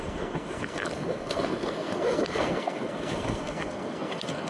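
Shallow river water sloshing and splashing around a landing net held in the current, with small splashes throughout and a louder splash about halfway through.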